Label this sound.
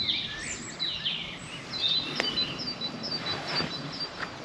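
bird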